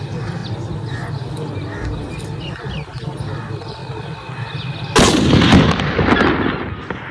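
A single rifle shot from a POF G3A3 battle rifle firing 7.62×51mm ball ammunition, about four and a half seconds in, its echo trailing off for about two seconds.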